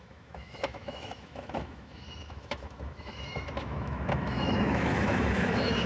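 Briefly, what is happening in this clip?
Small plastic clicks and knocks as the wiring plugs are pushed into the back of a Honda Element's instrument cluster.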